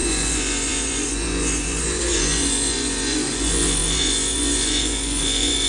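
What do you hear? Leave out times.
Electric motor driving a wire wheel, with its bristles scratching steadily against a steel lamp shade to strip old paint.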